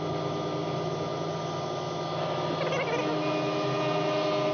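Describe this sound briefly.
Milling machine running with an end mill cutting a slot in an aluminium piston: a steady hum of constant pitch, with a few short breaks.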